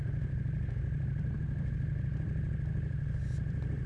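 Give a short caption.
A motorcycle engine running at low road speed, mixed with wind rumble on the microphone, with a thin steady high whine over it.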